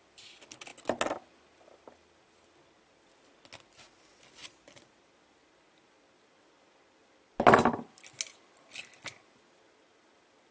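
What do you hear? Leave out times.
Wire cutters snipping and stripping thin hookup wire: scattered clicks and short crisp snips.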